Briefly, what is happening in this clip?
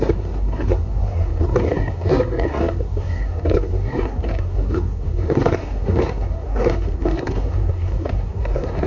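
Mouthfuls of Takis rolled tortilla chips being chewed, three chips at a time: irregular crunching.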